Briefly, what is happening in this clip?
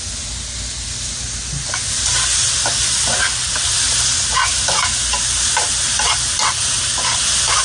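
Sliced green peppers, onions and mushrooms sizzling in oil in a frying pan while metal tongs toss them, clicking and scraping against the pan many times.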